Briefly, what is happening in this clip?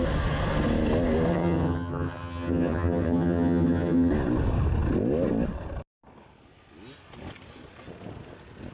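Enduro dirt bike engine heard close up, revving up and down again and again as the bike is ridden over rough ground.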